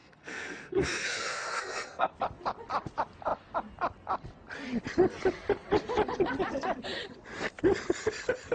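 Hearty human laughter, several voices: fast repeated bursts of breath and voice with a breathy stretch about half a second in.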